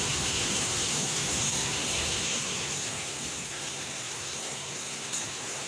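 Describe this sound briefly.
Steady rain falling on a wet street.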